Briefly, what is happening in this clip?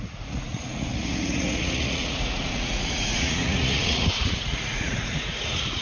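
A motor vehicle passing on the road.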